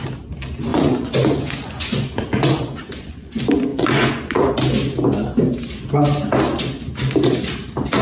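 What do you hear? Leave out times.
Mahjong tiles clacking: irregular sharp clicks and knocks as tiles are set down on the table mat and knocked against one another while players draw, discard and arrange their hands.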